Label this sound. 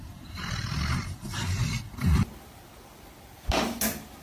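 dog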